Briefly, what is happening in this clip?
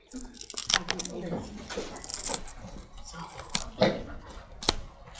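A small sheet of paper being handled and pulled on a homemade paper-and-rubber-band cutter: irregular rustling and crinkling with several sharp clicks and snaps.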